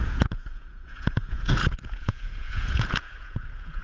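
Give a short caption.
Wind buffeting a wakeboarder's action-camera microphone over the rush of water and spray as the board carves behind the tow line, broken by sharp splashes.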